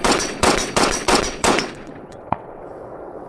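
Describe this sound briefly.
A 5.56 AR pistol (a 10.5-inch Cox Arms Wulf with a muzzle brake) fired semi-automatically.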